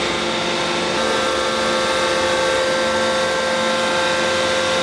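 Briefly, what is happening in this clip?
Steady hum and rumble of a radial forging line's machinery, with several held whining tones.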